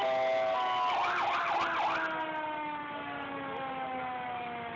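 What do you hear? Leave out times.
Fire truck sirens: a loud siren tone sliding slowly and steadily down in pitch.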